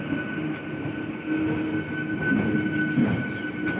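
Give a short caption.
Eastern Railway EMU local train running along the platform.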